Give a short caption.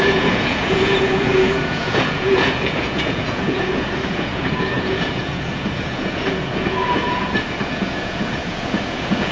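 Caledonian Sleeper coaches rolling out behind a diesel locomotive, wheels rumbling and clicking over the rail joints.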